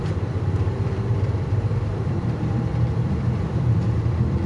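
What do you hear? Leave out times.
Transit bus heard from inside the cabin at freeway speed: a steady low engine drone and road rumble.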